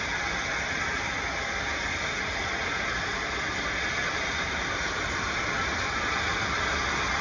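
GWR Castle-class 4-6-0 steam locomotive approaching under steam, heard as a steady train noise that grows slowly louder.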